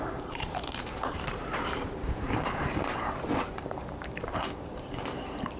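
Pomegranate seeds being bitten out of a piece of the pod and chewed: a scatter of small, quiet crunches and clicks.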